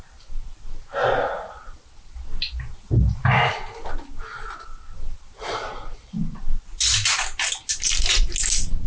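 A man breathing heavily and sighing, then a plastic-and-foil blister pack of pills crinkling and crackling as it is handled, with one sharp, loud crackle near the end as a pill is pushed out.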